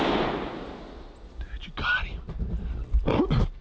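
The report of a scoped hunting rifle fired at a deer, its echo rolling away through the woods and fading over about a second. Knocks of handling follow, with two short exclaimed sounds from the shooter.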